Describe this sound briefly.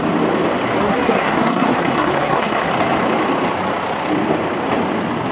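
Kanto Railway KiHa 0-series two-car diesel railcar passing at low speed.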